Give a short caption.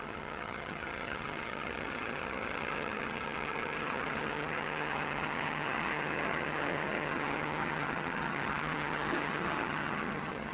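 Street traffic noise from motor vehicles, a heavy truck or bus among them, growing steadily louder.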